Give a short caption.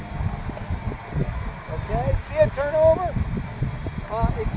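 Wind buffeting the microphone, a gusty low rumble throughout.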